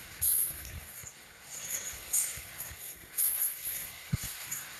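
Chained Asian elephant handling and carrying palm fronds: the leaves rustle and its iron chains clink in short bursts, with a dull thud about four seconds in.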